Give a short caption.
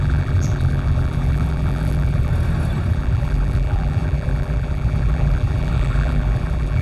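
A jeepney's diesel engine running steadily as it drives, heard from inside the cab, with road noise.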